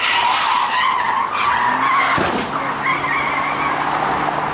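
Car tyres skidding and squealing on the freeway pavement as a car slides out of control in a crash.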